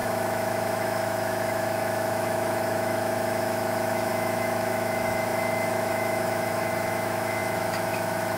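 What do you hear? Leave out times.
A steady mechanical hum made of several fixed tones, unchanging throughout, which starts and cuts off abruptly.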